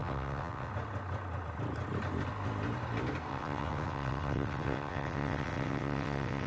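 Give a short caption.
Polaris snowmobile's two-stroke engine running just after being started, idling and revved up and down.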